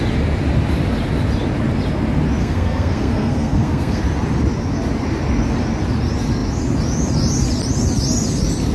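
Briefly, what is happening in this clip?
Steady street traffic noise from cars on the road beside the sidewalk.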